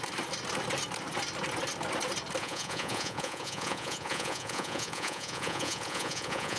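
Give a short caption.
Hydraulic earth auger on a crane boom drilling into dry soil, with the machine's engine running: a loud, steady, fast mechanical rattle that holds without a break.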